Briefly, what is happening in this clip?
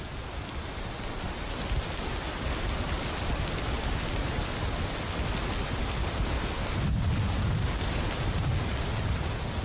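A thunderstorm: heavy rain falls steadily.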